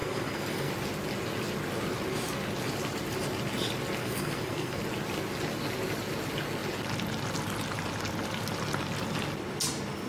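Dry-pot bullfrog sizzling steadily in its metal pot on a portable gas stove, with a sharp click about nine and a half seconds in.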